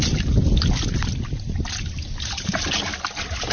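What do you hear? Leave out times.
Water splashing and trickling around a small boat, with many short irregular clicks and knocks over a steady low rumble.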